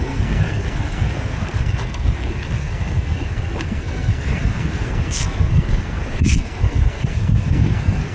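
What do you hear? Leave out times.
Small sea waves lapping and washing over breakwater boulders, with wind rumbling on the microphone. A few short sharp sounds come through.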